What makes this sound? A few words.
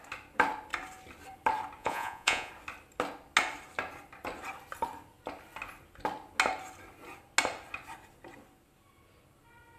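wooden spoon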